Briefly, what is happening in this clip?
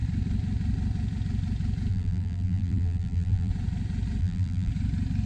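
Turbocharged diesel engine of a Thai long-tail racing boat running steadily with a rapid low chugging.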